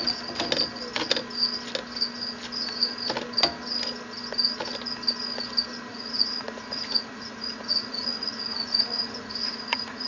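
Crickets chirping steadily in quick, even pulses, with scattered small clicks and taps from a jeweled lacerta (ocellated lizard) biting and working a piece of raw rabbit heart on a paper plate. A faint low hum runs underneath.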